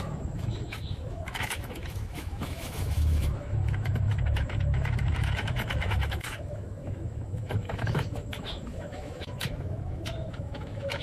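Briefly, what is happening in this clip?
Handling sounds as a steel bolt is pushed through pine parts and fitted with washers and a nut by hand: scattered sharp metallic clicks and short scraping and rubbing sounds.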